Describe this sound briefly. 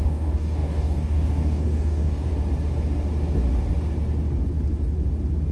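Surf on a beach, the waves swelling and washing out.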